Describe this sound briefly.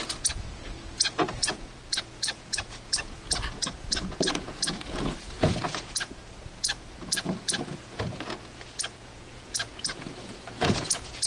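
Small dog gnawing and scratching at the edge of a weathered wooden boardwalk plank to get at a chipmunk underneath.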